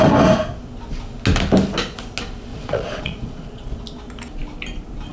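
A dinner plate set down on a wooden table, then scattered clicks of forks against plates while people eat.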